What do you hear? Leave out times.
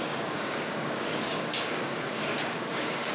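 A man straining to bend a 3/4-inch steel bar by hand: a few short, sharp breaths and small knocks over a steady background hiss.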